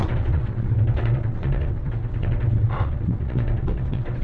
in a train near Hanau, Deutschland - drones and rattling things
in an ICE train from Berlin to Frankfurt, multiple things rattling and vibrating, engine drones. (Olympus LS5, EM172 binaurals)
21 January, 16:00